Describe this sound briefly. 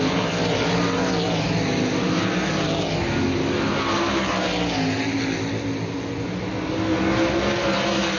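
A field of winged sprint cars racing on a dirt oval, their V8 engines running hard with the pitch rising and falling through the corners.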